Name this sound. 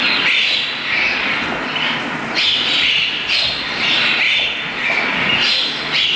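backing track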